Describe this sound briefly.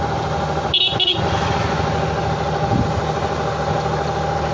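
Combine harvester running steadily while it unloads rice grain through its spout into a tractor trolley, a low engine hum that grows louder.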